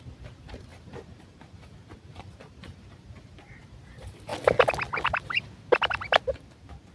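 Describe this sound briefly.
Grey francolins dust-bathing in dry soil.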